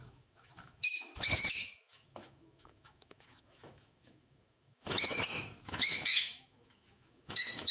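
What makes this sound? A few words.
lovebird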